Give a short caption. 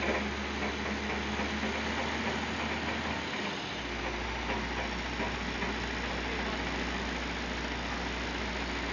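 Heavy truck engine running steadily, powering the Meiller hook-lift hydraulics as they tip a steel roll-off container.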